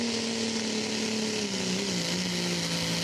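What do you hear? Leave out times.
Diesel engine of a Dodge Ram pickup running at full throttle under the load of a pulling sled, belching black smoke.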